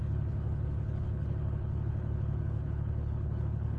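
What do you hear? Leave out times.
Truck's turbocharged diesel engine working hard under load, with the turbo at nearly full boost. It runs as a steady low drone with no change in pitch or level.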